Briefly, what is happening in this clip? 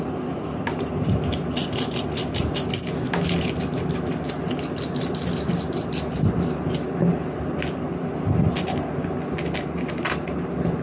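Scattered small clicks and metallic clinks of a homemade coil-winding jig being taken apart by hand: the nut and bolt loosened and the plywood flanges pulled off the freshly wound coil.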